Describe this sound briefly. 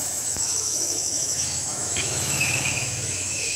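Insects chirping outdoors in a steady, high trill, over a low steady hum.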